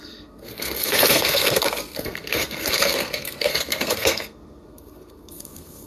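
Plastic bag crinkling and small pieces of costume jewelry clinking as a bag of jewelry is rummaged through, for about three and a half seconds starting about half a second in, with several sharp clicks among the rustling.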